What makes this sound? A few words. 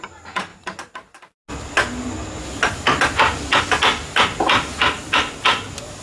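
mallet and chisel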